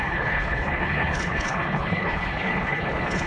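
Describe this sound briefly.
Airbus A320's IAE V2500 turbofan engines running at low thrust as the airliner rolls slowly after landing: a steady rumble and hiss with a high whine.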